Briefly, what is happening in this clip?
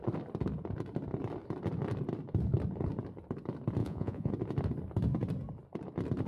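Fireworks going off in a rapid-fire barrage: many bangs and crackles overlapping densely with hardly a break, loudness dipping only briefly now and then.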